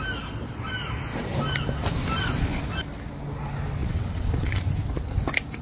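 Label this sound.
bird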